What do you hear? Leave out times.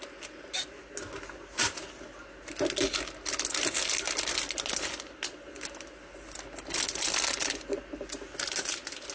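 Paper pages of a planner being flipped and handled: irregular rustles and flaps, some sharper than others, over a faint steady hum.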